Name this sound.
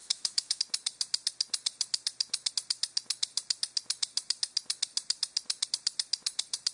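clicking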